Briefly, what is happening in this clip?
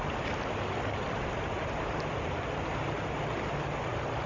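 Fast-flowing river current rushing steadily.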